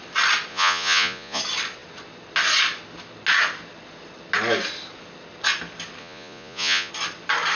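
Metal tongs scraping and clinking against a frying pan as pasta is tossed and stirred in its sauce: short, sharp strokes at irregular intervals, roughly one a second.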